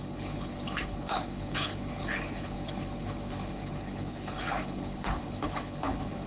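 A black plastic spoon stirring soaked brown rice, vegetables and water in a pot: wet sloshing and squishing, with a few sharp knocks of the spoon against the pot, the loudest about a second in and again past five seconds in. A steady low hum runs underneath.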